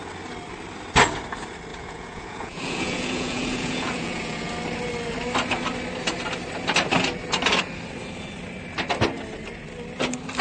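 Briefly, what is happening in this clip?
JCB 3DX backhoe loader's diesel engine running under load while the backhoe digs soil.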